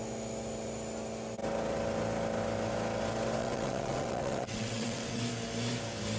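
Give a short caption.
Off-road 4x4's engine running under load in deep clay mud, held at steady revs.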